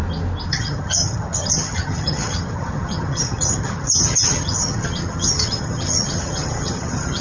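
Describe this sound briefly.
King quails chirping.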